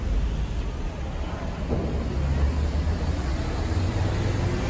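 Steady background noise: a low rumble with a hiss over it, and no distinct event standing out.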